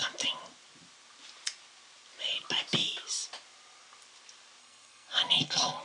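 A man whispering in three short phrases, with quiet pauses between.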